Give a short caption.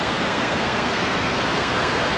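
Steady rushing noise of the Vøringsfossen waterfall.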